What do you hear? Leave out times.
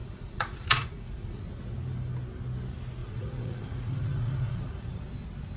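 A few sharp clicks and knocks as a plastic food container and its lid are handled, over a steady low hum.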